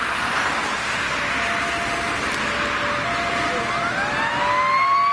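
Fire truck siren winding up, its pitch rising steadily from about four seconds in, over passing road noise. A fainter two-pitch hi-lo tone alternates underneath.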